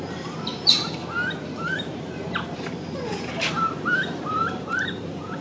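An animal calling: a run of short, rising, chirping calls, about two to three a second, over a low steady background. There is a sharp click about a second in.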